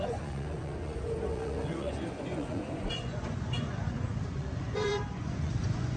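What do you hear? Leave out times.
Busy street traffic, engines rumbling steadily, with short vehicle horn toots.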